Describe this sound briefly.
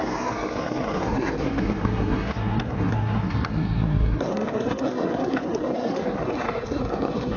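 Skateboard wheels rolling over asphalt, a continuous rough noise, with a few sharp clacks of the board popping and landing during tricks.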